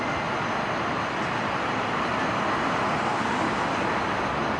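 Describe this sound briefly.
Steady city street traffic noise with a QLine streetcar running along the avenue.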